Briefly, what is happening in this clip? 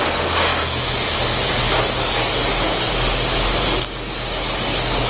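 Self-serve car wash high-pressure wand spraying water onto a dirt bike: a steady loud hiss of spray over a low steady hum.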